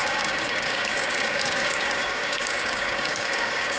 Source of the Douro + Mouth of the Douro
The recording consists of the layering of two soundscapes “In Situ”. The sound of the source of the Douro river, and a recording of the mouth of the river, between the cities of Porto and Vila Nova de Gaia, diffused on location through a pair of portable speakers.
I then recorded both soundscapes using two Oktava mk 012 microphones into a Sound Devices Mix pre 3.
Soria, Castilla y León, España, 18 November 2021